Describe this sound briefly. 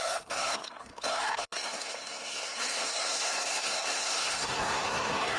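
Handheld electric planer cutting along an oak beam.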